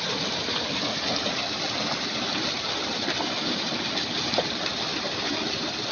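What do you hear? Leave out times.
Water pouring out of a pump's discharge pipe into a fish pond: a steady, dense rush of water.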